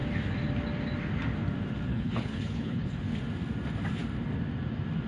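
Interior running noise of an N700-series Shinkansen car: a steady, low rumble of wheels on rail with a hiss above it. There are a couple of faint ticks partway through.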